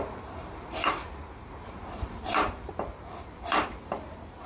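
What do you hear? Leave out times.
Kitchen knife slicing carrots into rounds on a wooden cutting board: each cut ends in a sharp knock of the blade on the board.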